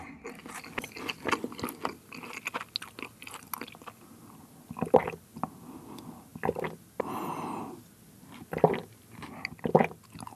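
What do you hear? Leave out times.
Close-miked crunching and chewing of Maltesers, the malted honeycomb centres cracking between the teeth.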